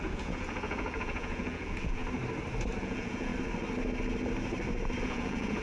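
Helicopter engine and rotor running steadily overhead, with a few short thumps.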